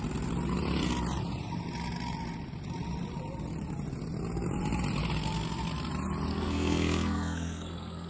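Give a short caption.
Go-karts running laps. Their motors rise and fall in pitch over and over as they speed up and slow down around the corners, and the sound swells several times as a kart passes close by.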